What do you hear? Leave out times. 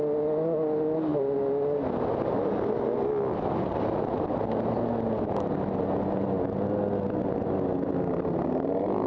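Husaberg 300TE two-stroke enduro engine revving hard under load, its pitch rising and falling with the throttle.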